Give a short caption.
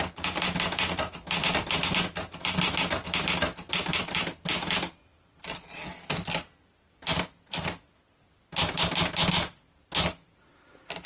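Olivetti Lettera 33 portable manual typewriter being typed on.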